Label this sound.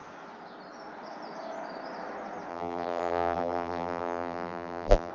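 outdoor ambience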